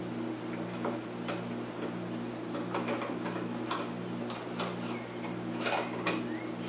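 Featherlite aluminium scroll chuck being tightened onto a wood block with its T-handle chuck key: scattered light metal clicks and taps at uneven intervals, a few in quick pairs, over a steady low hum.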